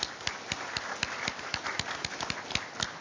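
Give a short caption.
Audience applauding.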